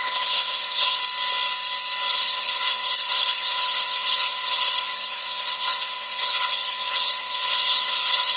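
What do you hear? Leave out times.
A metal lathe spinning a wooden tool handle while a hand-held turning chisel cuts it: a steady whine with a hiss of cutting.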